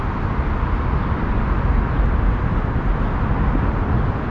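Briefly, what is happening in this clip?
Steady traffic noise from the elevated Gardiner Expressway overhead and nearby streets: an unbroken low rumble with no single vehicle standing out.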